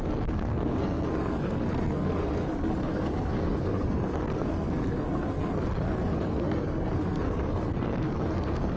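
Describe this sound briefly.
Steady wind rumble on the microphone of a camera riding on a road bike moving at speed in a group ride, with no breaks.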